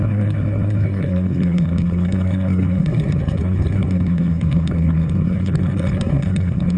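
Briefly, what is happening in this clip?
ATV engine running under way.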